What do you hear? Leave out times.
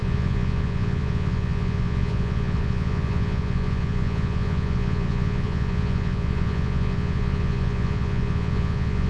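Tow truck engine idling steadily, with an even, unchanging note.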